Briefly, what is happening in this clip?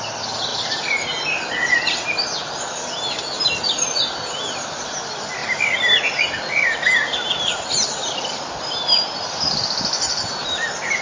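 Several small birds singing and chirping in quick, overlapping phrases over a steady background hiss.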